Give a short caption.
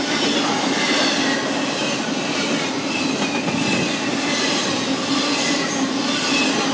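Double-stack container well cars of a long freight train rolling past at speed: a loud, steady rumble and rattle of steel wheels on rail.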